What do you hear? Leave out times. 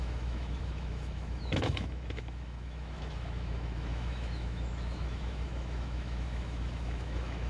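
Narrowboat's diesel engine idling with a steady low hum, over the rush of water pouring out of the lock as it empties.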